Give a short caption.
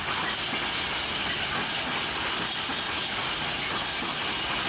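Freight wagons, InnoWaggon flats carrying Innofreight RockTainer ORE containers, rolling steadily past, with the wheels clicking over the rail joints.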